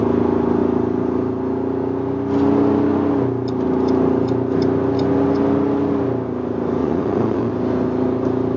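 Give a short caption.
Ford Ranger Raptor's 2.0-litre bi-turbo diesel engine pulling hard under motorway acceleration from about 70 km/h, heard from inside the cabin.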